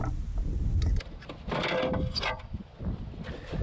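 Wind rumbling on the microphone that cuts off suddenly about a second in, followed by a few bursts of handling and knocking noise from gear being handled on a plastic kayak.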